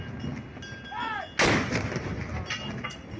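Warship saluting gun firing a single loud shot about one and a half seconds in, with a long echoing tail; the tail of the previous shot is dying away at the start, the salute rounds coming about two and a half seconds apart.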